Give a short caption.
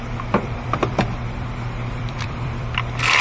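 Sharp clicks and light knocks of plastic and metal engine parts being handled as an ignition coil connector and bracket are worked loose, over a steady low hum.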